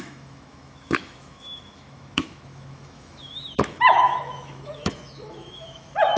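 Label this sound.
ball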